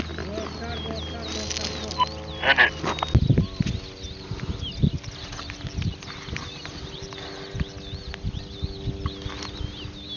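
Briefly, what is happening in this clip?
Open-country ambience with birds chirping continuously, high and quick, under scattered light clicks and knocks of handled gear.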